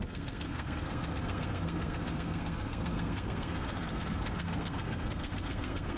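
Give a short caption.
Small gasoline dewatering pump engine and the boat's outboard motor running steadily, with water rushing along the hull of the moving boat.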